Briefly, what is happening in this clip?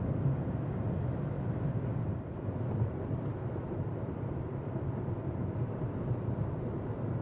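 A car driving along: steady road and engine noise, an even rumble with no distinct events.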